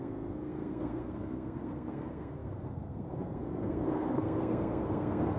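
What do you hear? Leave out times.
Honda CB125 motorcycle engine under way and pulling harder.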